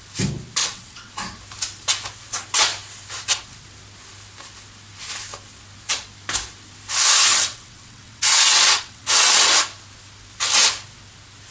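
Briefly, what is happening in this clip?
Soft-soled fleece slipper boots scuffing and shuffling on ceramic floor tiles: a run of short scrapes and taps.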